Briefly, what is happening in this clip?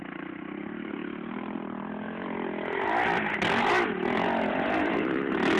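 Dirt bike engines running on a motocross track.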